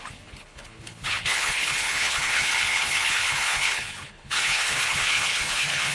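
Power drill with a 6 mm bit drilling into a concrete ceiling to take wall plugs, with a steady whine over the grinding. It runs in two spells of about three and two seconds, with a short stop between them.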